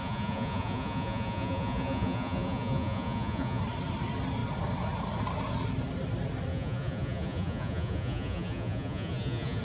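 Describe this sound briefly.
A dense chorus of insects shrilling steadily, a continuous high-pitched drone over a faint low rumble.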